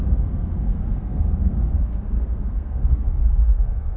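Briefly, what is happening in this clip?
A car driving in city traffic: a steady low rumble of road and driving noise.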